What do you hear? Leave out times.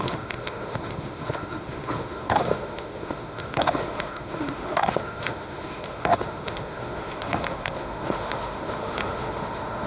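Footsteps and scattered sharp clicks from walking dogs on leashes along a concrete sidewalk.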